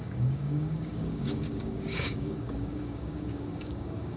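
Car running, heard from inside the cabin as a steady low rumble. A louder low hum rises slightly in the first second, and a short hiss comes about two seconds in.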